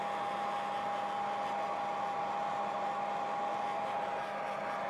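Handheld hair dryer running steadily, drying wet watercolor paint between layers: a loud, even rush of air with a steady whine.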